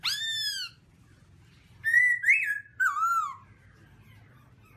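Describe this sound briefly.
Black-throated laughingthrush (Garrulax chinensis) singing: loud whistled phrases that swoop up and down in pitch, mixed with harsh, clicky notes and broken by short pauses.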